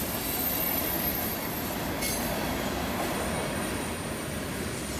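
Freight train tank cars rolling past on a curve: a steady rumble and clatter of steel wheels on the rails, with a thin high-pitched squeal from the wheels on the curve.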